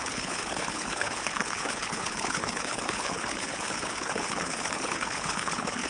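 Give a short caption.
Water steadily trickling and splashing from a garden grotto fountain into its pond.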